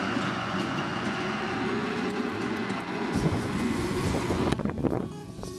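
Locomotive sounds: a locomotive running steadily, then, about three seconds in, a steam locomotive getting under way with steam hissing from around its cylinders.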